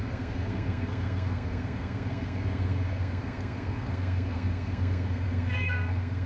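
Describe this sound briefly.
A steady low hum throughout.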